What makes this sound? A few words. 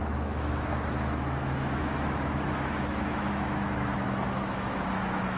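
traffic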